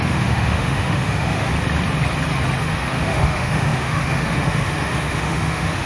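Road traffic: a motor vehicle engine running steadily as a low hum over a constant rushing background.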